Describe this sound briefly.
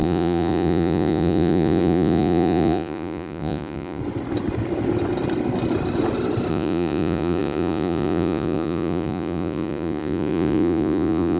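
Trail motorcycle engine running while riding, its pitch rising and falling gently as the speed changes.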